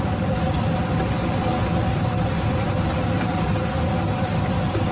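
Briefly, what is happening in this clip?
Steady whirring hum of a kitchen fan running, with two even tones in it, over a pan of adobo simmering on the cooktop.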